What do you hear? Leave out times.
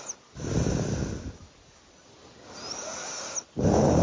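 A sleeping child breathing slowly and heavily through the nose, right at the microphone: two breaths, each a quieter inhale with a faint high whistle.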